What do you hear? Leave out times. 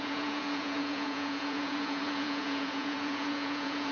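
Jet airliner's turbine engines running steadily at low power.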